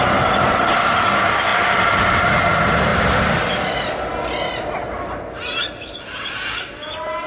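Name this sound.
bird flock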